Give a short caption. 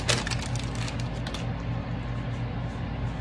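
Foil wrapper of a Pokémon Vivid Voltage booster pack being torn open and crinkled.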